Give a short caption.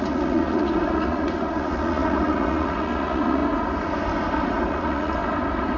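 Steady engine drone with a slowly wavering, phasing tone.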